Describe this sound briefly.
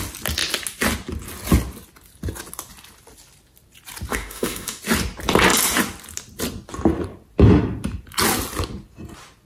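Glossy slime mixed with clay being kneaded, stretched and poked by hand: an irregular run of short sticky clicks and squishes as it is worked and pulled apart. The run comes in bursts, with a couple of brief pauses.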